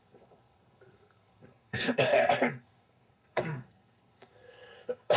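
A man coughing and clearing his throat just after taking a sip of drink. There are three loud coughs, the first about two seconds in and the loudest.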